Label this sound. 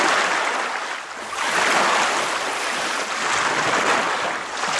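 waves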